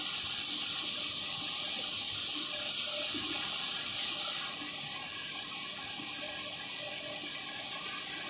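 Flour mill machinery running: a loud, steady rushing hiss of air through the mill's fans and pipes, its tone shifting slightly about four and a half seconds in and again near the end.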